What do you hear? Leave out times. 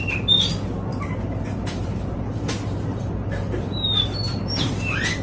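Oriental magpie-robin giving short, scattered whistled notes, several sliding down in pitch, with a few sharp clicks and a steady low hum underneath.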